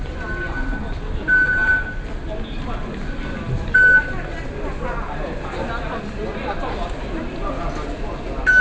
Shuanglian Station, Taipei - walking in the Station
walking in the Station, Binaural recordings, Zoom H4n+ Soundman OKM II
Taipei City, Taiwan, 6 February 2014, ~15:00